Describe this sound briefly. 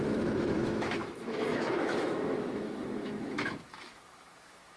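Steady drone of a Mitsubishi kei van on the move, heard from inside.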